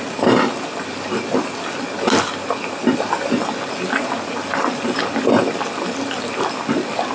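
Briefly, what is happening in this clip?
A metal spoon scooping filling from a bowl and spreading it on a slice of soft bread: quiet scrapes and taps.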